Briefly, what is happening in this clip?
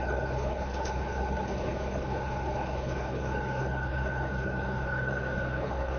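Kubota BX subcompact tractor's diesel engine running steadily while it drives a rear-mounted PTO rotary tiller, with a thin high whine over the engine note.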